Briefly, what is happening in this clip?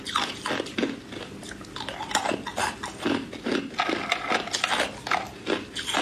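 Close-miked ice eating.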